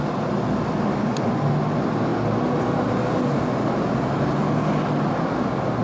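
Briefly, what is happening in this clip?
Steady outdoor background rumble of distant engines, with a few faint clicks.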